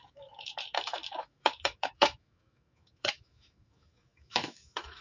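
Small hard fireworks-star pellets being sifted and tipped in a plastic container and mesh sieve: a short rustling pour, then a quick run of sharp clicks, one more click, and another brief rustle near the end.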